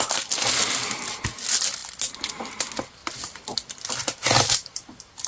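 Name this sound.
plastic wrapping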